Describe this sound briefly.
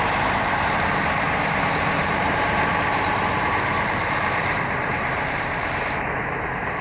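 Scania K124IB double-decker coach's inline-six diesel pulling away.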